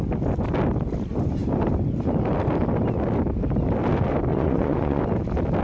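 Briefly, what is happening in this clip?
Wind rumbling and buffeting on a phone's microphone, steady and loud.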